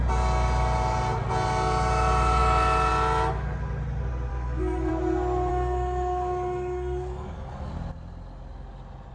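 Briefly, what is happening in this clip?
Semi-truck air horns blowing as the trucks roll past.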